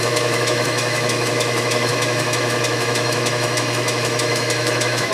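Metal lathe's electric motor and flat-belt drive running at high speed on a 3D-printed TPU belt: a steady hum with a regular ticking about five or six times a second. The hum cuts out near the end as the motor is switched off and the spindle starts to coast down.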